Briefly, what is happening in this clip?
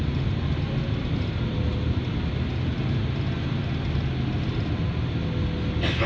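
Interior of an RTS city transit bus under way: engine and drivetrain rumble over road noise.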